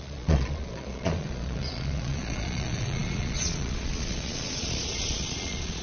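Heavy timber log being rolled up skid poles and loaded onto the steel bed of a small pickup truck: two heavy thuds in the first second and a half, and a sharp knock a little past the middle, over a steady low hum.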